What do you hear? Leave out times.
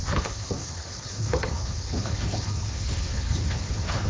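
Handling noise.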